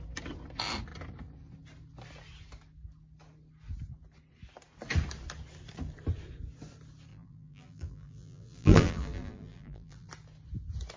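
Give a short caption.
A door being opened and shut, with a few sharp knocks and handling thumps and faint rustling in between.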